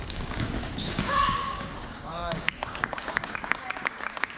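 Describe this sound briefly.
Basketball dribbled on a hardwood gym floor with repeated thumps, sneakers squeaking, and voices calling out from the court and sidelines, all echoing in a large hall.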